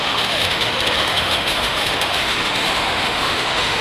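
Pachislot hall din: a steady wash of machine noise with a fast, dense metallic clatter over it.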